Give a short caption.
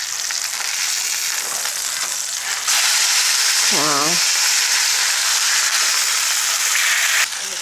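Fish fillets sizzling as they fry in margarine and a little oil in a frying pan, with a spatula scraping and turning them.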